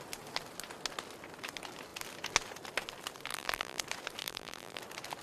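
Wood fire crackling in an open fireplace: irregular sharp snaps and pops over a soft hiss, with one louder pop near the middle.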